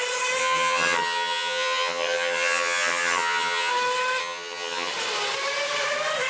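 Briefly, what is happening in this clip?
2011 Formula 1 car's 2.4-litre V8 engine at high revs, accelerating hard.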